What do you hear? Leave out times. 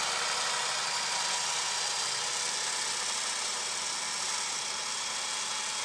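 1976 Case 1570 tractor's six-cylinder diesel engine running steadily as the tractor drives across grass.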